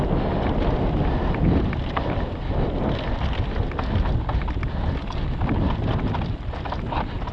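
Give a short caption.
Wind buffeting the on-bike camera's microphone over the rumble of knobby mountain bike tyres on dry dirt singletrack at speed, with scattered clicks and rattles from the bike and loose stones.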